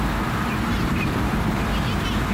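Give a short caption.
Outdoor ambience.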